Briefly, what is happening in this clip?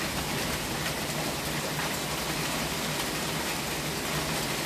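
Rain falling steadily, a loud even hiss of downpour, with a steady low hum underneath.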